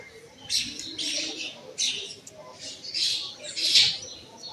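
Modelling clay being handled and cut with scissors: a series of about six short scraping and rubbing sounds, the loudest near the end.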